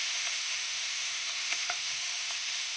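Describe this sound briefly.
Stingray pieces frying in oil in a wok.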